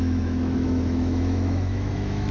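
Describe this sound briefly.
Can-Am Outlander 570 ATV on Apache 360 tracks, its Rotax V-twin engine running under way with revs rising and falling again and again, over a steady low hum.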